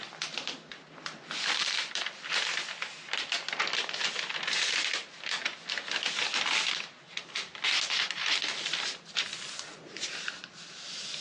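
Fabric rustling and swishing in irregular bursts, with small crisp clicks, as a length of cloth is folded over on itself by hand. The handling tails off near the end.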